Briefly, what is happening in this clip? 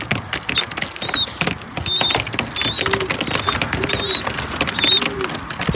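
Racing pigeons moving about close by.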